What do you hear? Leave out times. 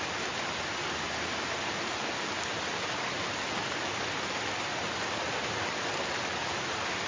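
Steady rain falling: an even hiss of many drops on a surface.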